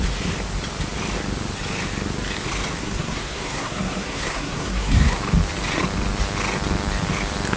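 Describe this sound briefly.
Domestic cat purring faintly, close up, as it is stroked under the chin.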